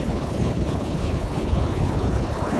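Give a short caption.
Storm-driven surf breaking and washing up a sandy beach, with wind buffeting the microphone.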